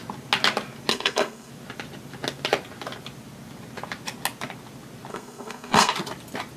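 Stiff plastic blister packaging clicking and crackling in the hands as lipsticks are pushed back into it: scattered small clicks, with one sharper, louder snap about five and a half seconds in.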